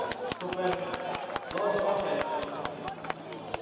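A few people clapping unevenly, sharp separate claps several times a second, while people talk in the background.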